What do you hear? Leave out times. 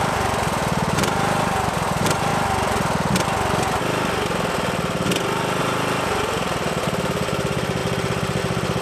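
Riding lawn mower engine running through its factory exhaust.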